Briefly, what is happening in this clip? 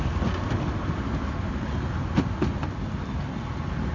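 Steady low rumble of street traffic, with a few sharp knocks scattered through it.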